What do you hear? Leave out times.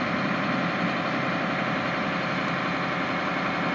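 Mack LR garbage truck running its hydraulics as the Curotto Can arm lowers the can from over the cab.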